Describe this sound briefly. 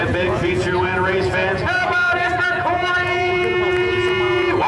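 Voices of people gathered around.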